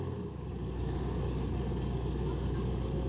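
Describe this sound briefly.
Truck-mounted borewell drilling rig running steadily at full power, its engine and air compressor making a loud, continuous drone.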